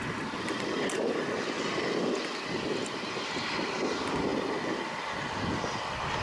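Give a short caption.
Steam locomotive working its train: a continuous noise that swells and eases unevenly, with a few faint clicks.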